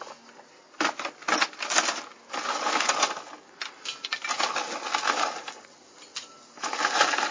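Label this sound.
coal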